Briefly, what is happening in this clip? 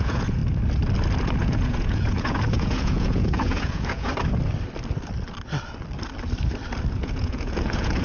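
Wind rushing over the microphone as an enduro mountain bike descends a rocky trail at speed, with tyres crunching over loose stones and the bike rattling and clattering over bumps.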